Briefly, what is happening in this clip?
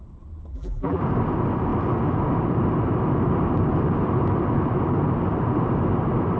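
Road and engine noise inside a moving car, heard through a dashcam.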